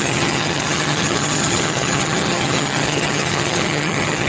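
Tractor's diesel engine running steadily at an even pitch, working in low gear with the PTO at 540.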